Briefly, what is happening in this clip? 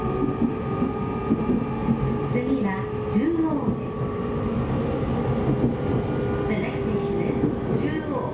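E501 series electric train running and picking up speed, heard from inside the car: the whine of its inverter-driven traction motors rises slowly in pitch over the rumble of the wheels on the rails.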